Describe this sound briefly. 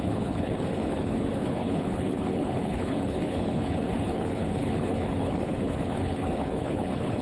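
JPX 320 engine and pusher propeller of a nano trike running steadily at cruise in flight, with wind rushing over the microphone.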